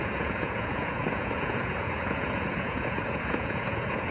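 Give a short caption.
A small motor running with a steady, unbroken hum.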